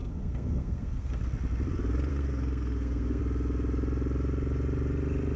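Motorcycle engine running while riding, a low rumble at first; about two seconds in its note steadies and begins to climb slowly as the bike accelerates.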